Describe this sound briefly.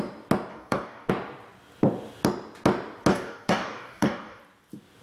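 Claw hammer tapping on a wooden block held against a drywall patch to set the patch flush with the wall.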